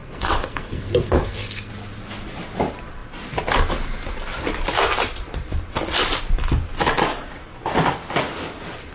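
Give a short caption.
Foil-wrapped trading-card packs being torn open and their wrappers crinkled, in irregular crackly bursts, as the hockey cards are pulled out of a freshly opened hobby box.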